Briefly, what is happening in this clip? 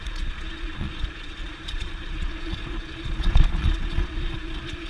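Bicycle rolling along a concrete sidewalk: a steady tyre rumble and hum mixed with wind noise on the microphone, with a few louder thumps from jolts over the slab joints.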